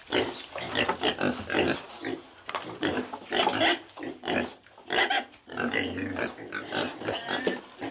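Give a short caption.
A sow and her piglets grunting and squealing, many short calls overlapping busily.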